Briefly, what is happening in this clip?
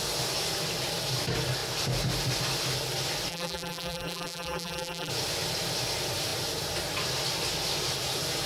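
Kitchen tap running into a sink.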